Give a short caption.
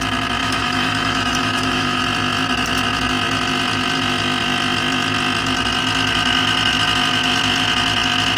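Creality Ender 5 Pro's Z-axis drive grinding steadily, a constant whine that does not change in pitch. The Z axis is stuck with the bed at the top near the extruder, and the motor keeps driving against it.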